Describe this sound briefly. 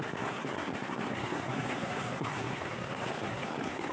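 Heavy rain falling steadily on bamboo and banana leaves and the leaf-littered ground, with many separate drops hitting close by.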